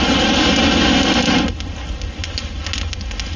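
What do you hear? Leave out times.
Campfire crackling.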